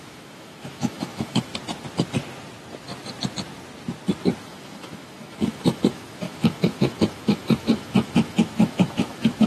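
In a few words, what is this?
felting needle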